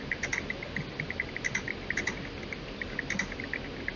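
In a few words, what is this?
keyboard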